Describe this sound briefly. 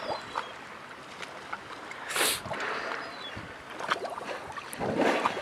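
Water lapping against an inflatable Zodiac boat, broken by a few loud, short whooshes of killer whales blowing as they surface.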